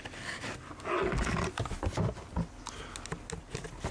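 Handling noise of plastic slot-car track pieces and the camera being moved: a cluster of knocks and rustles starting about a second in, then a quick run of small sharp clicks near the end.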